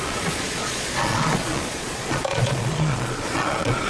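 A few short creaks, the loudest about two and a half seconds in, over a faint steady high tone.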